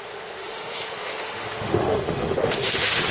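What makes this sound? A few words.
river water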